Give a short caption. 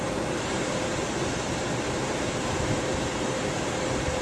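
Electric fan running steadily: a constant airy rush with a faint steady hum.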